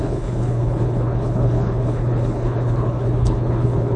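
A steady low hum, with faint rustling of clothes being handled and a light click about three and a half seconds in.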